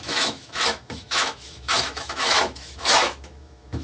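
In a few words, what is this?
block plane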